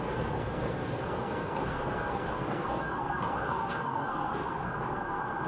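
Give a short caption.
New York City subway train running close by along an elevated station platform.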